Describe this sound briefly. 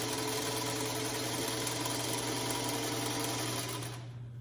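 Small black vintage electric sewing machine stitching a quarter-inch seam through quilt fabric strips.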